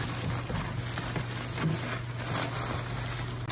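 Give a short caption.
Clear plastic packaging bag crinkling and cardboard box rustling as a boxed printer is pulled out and handled, with a few sharp knocks. A steady low hum runs underneath.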